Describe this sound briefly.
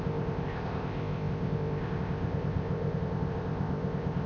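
Outboard motor running at a steady throttle, a constant drone that keeps an even pitch.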